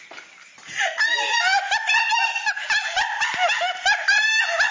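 High-pitched laughter that starts about a second in and goes on without pause.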